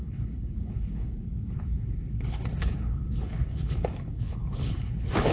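Plastic blister-pack action figure packages rustling and crinkling as they are handled and flipped through on pegboard hooks, starting about two seconds in, over a steady low store hum.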